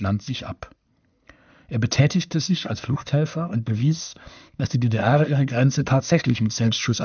zwischen broethen & leisterfoerde - gedenkstein im wald
Produktion: Deutschlandradio Kultur/Norddeutscher Rundfunk 2009